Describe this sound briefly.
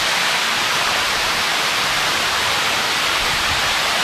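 Fast-flowing water rushing steadily with a strong current.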